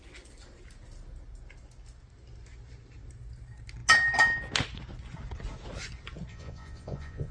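A bowl set down with a sharp clink that rings briefly about four seconds in, then faint small clicks and smacks of a dog starting to lick and eat fruit salad with yogurt.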